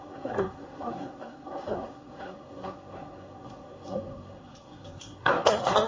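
Wooden pieces and metal bar clamps handled on a workbench: light knocks and rubbing, then a quick cluster of several louder clatters near the end as the clamps are taken up.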